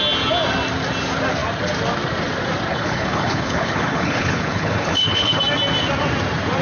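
Street traffic noise with voices of a crowd. A vehicle horn toots briefly about half a second in, then a quick series of short horn beeps sounds a little past the middle, the loudest sound here.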